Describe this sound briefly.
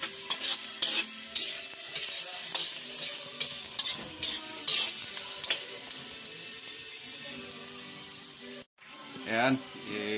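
Chopped onions and garlic sizzling in hot oil in a wok, with a spatula scraping and knocking against the pan again and again as they are stirred.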